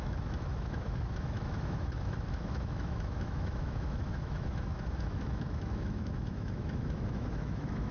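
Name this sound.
traffic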